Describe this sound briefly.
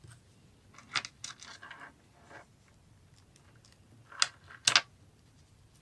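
Silver charms and a snake-chain charm bracelet clinking and rattling as they are handled, in a few short bursts.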